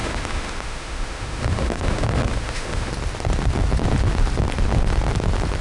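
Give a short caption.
Heavy rain falling, a steady hiss dotted with many sharp ticks of close drops striking.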